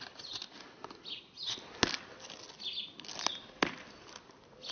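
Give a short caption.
Flint being knapped.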